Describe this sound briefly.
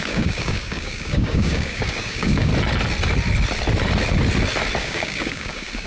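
Mountain bike riding down dirt singletrack: tyre noise and the bike rattling over bumps in the trail, with wind rumbling on the handlebar camera's microphone.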